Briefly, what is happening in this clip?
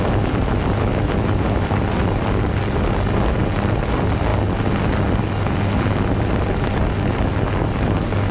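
Quadcopter drone's propellers and motors buzzing steadily, picked up close on the drone's own microphone, with a thin high whine over a deep hum.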